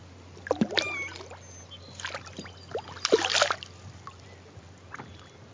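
Kayak paddle strokes splashing in the water: three splashes about a second and a half apart, the last the loudest, with water dripping from the blade.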